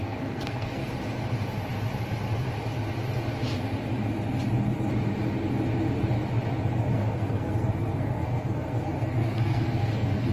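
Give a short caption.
Jet airliner passing overhead.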